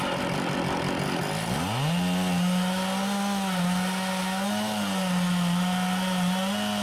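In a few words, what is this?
chainsaw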